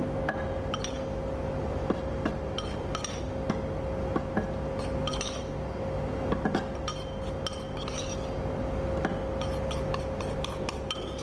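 Food processor running steadily as it grinds a beef-and-ice paste for meatballs, with a steady hum. Over it comes a scattered run of sharp clinks, a metal spoon tapping against a ceramic bowl as starch is knocked into the feed chute.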